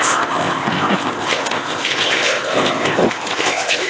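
Players' and onlookers' voices calling out over running footsteps on a concrete basketball court, with scattered sharp knocks and one louder knock about three seconds in.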